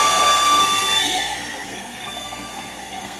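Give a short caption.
Handheld hair dryer blowing steadily with a high motor whine while heat-setting wet paint on a lure between coats.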